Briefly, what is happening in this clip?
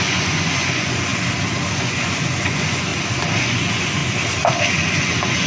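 Boiled chicken pieces in spice paste sizzling in a little oil in a wok, steadily, while being stirred with a wooden spatula.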